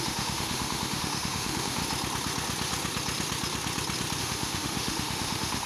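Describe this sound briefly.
Engine-driven paddy thresher running steadily as rice stalks are fed into its threshing drum.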